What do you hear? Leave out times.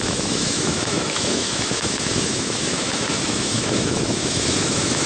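Skis hissing steadily as they slide over snow on a ski-touring descent, with wind rushing past the microphone and a few light clicks.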